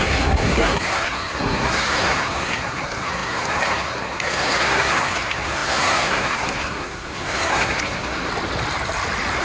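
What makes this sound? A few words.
water waves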